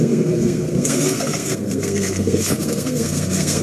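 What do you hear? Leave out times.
Several Pomeranian Pouter pigeons cooing, their calls overlapping continuously, over a steady low hum.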